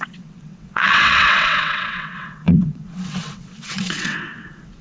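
A man's long, breathy sigh of satisfaction just after a swig of beer, fading out over a second or so, then a single sharp knock and a couple of fainter breathy exhales.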